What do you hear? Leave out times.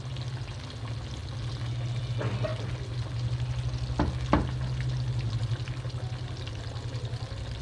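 Chicken frying in hot oil: a continuous crackling sizzle over a steady low hum.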